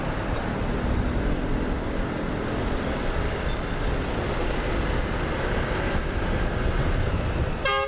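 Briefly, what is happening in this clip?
Riding a motorcycle through city traffic: a steady rush of wind, engine and road noise.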